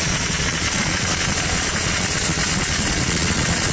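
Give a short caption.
Electric arc welding: the steady crackling sizzle of the welding arc as a bead is laid along a steel joint, over a low steady hum.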